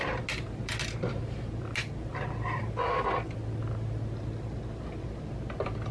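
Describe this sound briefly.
Hands working inside an opened mid-2011 Mac mini: scattered sharp clicks and clinks of small metal and plastic parts, with a few short scrapes, as the perforated grille and nearby parts are worked loose. A low steady hum runs underneath.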